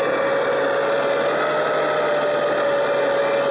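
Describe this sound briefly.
Radio-controlled construction machine's electric drive running with a steady whine.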